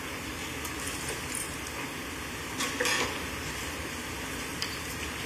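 Courtroom room tone during a pause in speech: a steady low hiss with faint small clicks and rustles, and one brief soft noise about two and a half seconds in.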